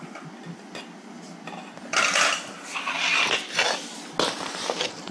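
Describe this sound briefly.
Hard plastic Mega Bloks toy car parts being handled, clicking and clattering against each other and the wooden floor in irregular bursts.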